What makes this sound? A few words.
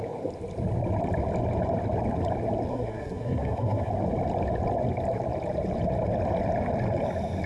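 air bubbles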